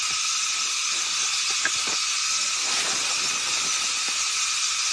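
Fabric cover rustling and dragging as it is pulled off a stone well, over a steady high hiss, with one small click about two seconds in.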